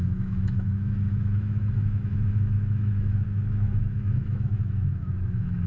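Isuzu 4x4's engine running steadily as the vehicle drives along a dirt track, a loud, even low drone.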